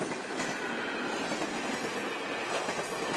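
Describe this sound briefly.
Container wagons of a freight train passing close by at speed: a steady rolling rumble with wheels clattering over the rail joints in a continuous stream of clacks.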